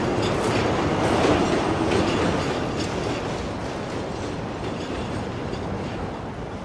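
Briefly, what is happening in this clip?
Elevated train passing on its tracks: a rush of running noise with irregular clicks from the wheels.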